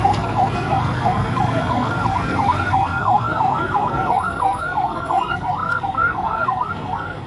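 Police vehicle siren sounding a fast yelp, its pitch rising and falling about two and a half times a second, with low engine noise from heavy vehicles underneath. The siren stops just before the end.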